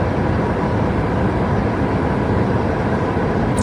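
Steady hum of a car's interior: even background noise with no distinct events.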